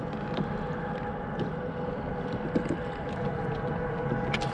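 Kayak on open water: a steady wash with a faint steady hum, scattered small clicks and knocks of hull and fishing gear being handled, and a few louder sharp knocks near the end while a fish is being unhooked.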